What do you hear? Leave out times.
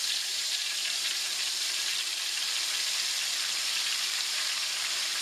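Ground herb paste of hibiscus and bhringraj leaves frying in hot coconut oil, a steady dense sizzle as the paste's moisture boils off in a thick froth.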